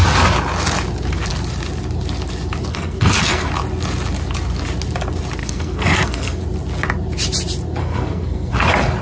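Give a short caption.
Gym chalk being crushed and kneaded by hand in a plastic tub: soft, dry crumbling and squeaky powder rubbing.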